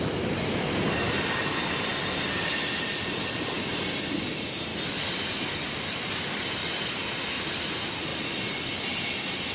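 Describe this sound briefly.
Double-stack intermodal container train rolling past.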